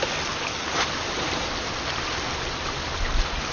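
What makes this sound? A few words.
waves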